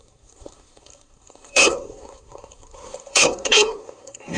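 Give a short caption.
A wrench and steel parts clanking while a rusted, seized bolt is worked loose from the reach of an old wagon running gear.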